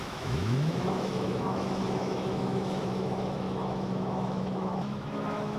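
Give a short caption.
Sea-Doo jet ski engine revving up and down as the craft carves turns, its pitch rising and falling again and again over the hiss of spray.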